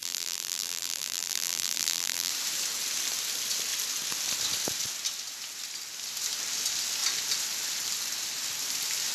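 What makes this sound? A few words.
rain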